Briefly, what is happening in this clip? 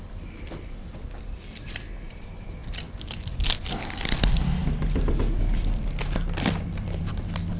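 Plastic tissue packet crinkling and tissues rustling as they are pulled out and handled.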